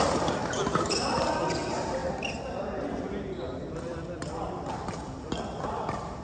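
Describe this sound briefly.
Badminton rally: rackets striking a shuttlecock in irregular sharp clicks, with footfalls on the wooden court, echoing in a large indoor sports hall over players' voices.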